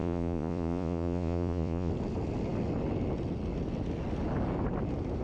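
Wind buffeting the microphone of a camera carried on a moving mountain bike: a steady low rumble.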